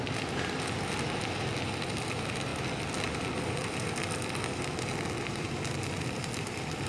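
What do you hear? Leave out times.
Stick-welding arc from a BTEC MMA-200 Mini inverter welder burning a 3.2 mm electrode, set at its maximum current for that rod size.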